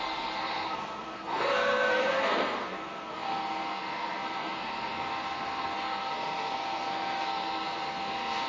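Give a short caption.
Fanuc industrial robot arm's servo drives whining, a steady hum of several tones as the arm moves a tyre.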